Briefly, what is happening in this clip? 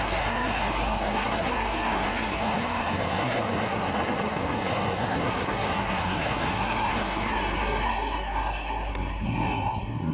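An express train passes at speed, its WAP-7 electric locomotive's horn sounding in several long blasts over the steady rush and clatter of the coaches on the rails.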